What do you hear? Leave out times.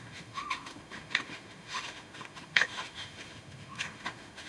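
Hands working a small fabric-covered cardboard box: scattered sharp taps and clicks of card being pressed and fitted.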